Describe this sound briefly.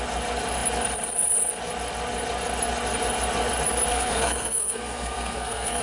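Taig lathe running with a drill bit in the tailstock chuck cutting into a spinning cast iron workpiece.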